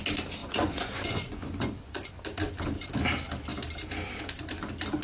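Screwdriver clicking and scraping on the terminal screw of a spec-grade Hubbell duplex outlet while a copper wire is fastened under it: a run of small, irregular metallic clicks.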